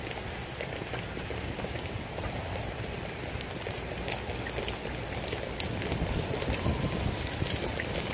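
Light rain falling, with scattered drops ticking sharply close by, over a low rumble that grows louder near the end.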